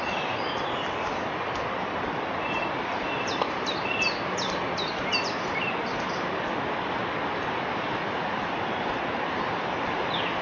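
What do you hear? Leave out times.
Steady rush of the Iller river running high in flood, with songbirds singing over it in several short phrases of quick descending notes.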